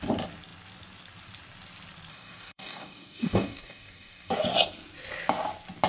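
A metal spatula scrapes and clinks against a metal karahi in a few short strokes as boiled potatoes are stirred into frying masala, with a faint sizzle underneath.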